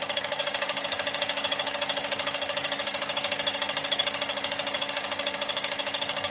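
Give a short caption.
Cummins injector flow test bench running a flow test on a clamped Cummins injector: a rapid, even mechanical ticking over a steady hum.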